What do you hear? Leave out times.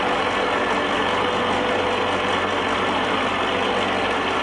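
A series of sharp clicks and knocks as parts are fitted onto an electric stand mixer.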